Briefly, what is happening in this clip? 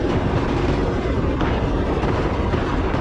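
Go-kart engine running steadily under throttle, heard onboard with rattling from the chassis and wind noise as the kart laps the track.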